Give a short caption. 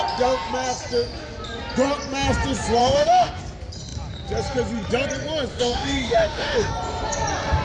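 Basketball bouncing on a hardwood gym floor during play, with voices calling out over the game.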